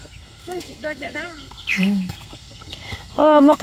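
Free-ranging chickens clucking quietly in short calls, then a loud voice calls out near the end.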